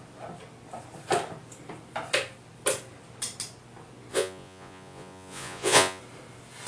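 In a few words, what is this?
air conditioner casing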